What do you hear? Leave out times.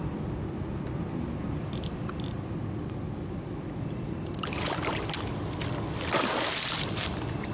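A hooked carp thrashing at the water's surface as it is brought to the landing net.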